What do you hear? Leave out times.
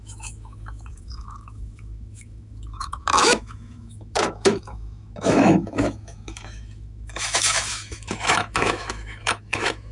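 Scattered clicks, crackles and short rustles from hands opening small plastic slime containers and pouring their contents into a tray of glossy slime, in irregular bursts with quiet gaps between.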